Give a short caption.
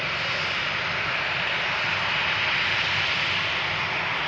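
Boeing 737-800's CFM56-7B turbofan engines running as the airliner lines up and begins its takeoff roll, a steady jet rush that grows gradually louder.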